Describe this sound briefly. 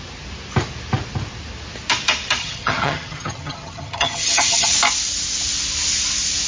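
Small metal parts and tools clicking and clinking on a workbench while a pinion shim stack is put together, many separate taps and knocks.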